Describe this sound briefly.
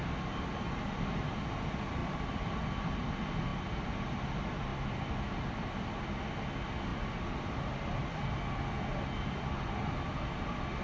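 Meitetsu 3100 series electric train with Toshiba IGBT inverter drive, heard from inside the car running at a steady speed between stations. A continuous rumble of wheels on rail with a few faint steady tones and no rise or fall in pitch.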